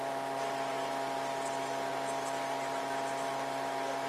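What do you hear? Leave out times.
Electric fan running steadily: a constant hum with several steady tones over a soft hiss.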